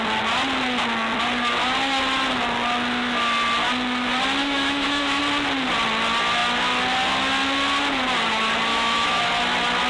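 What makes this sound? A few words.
car engine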